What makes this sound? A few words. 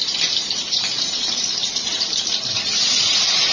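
frying oil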